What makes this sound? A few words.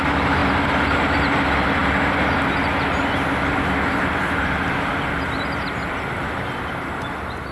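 diesel train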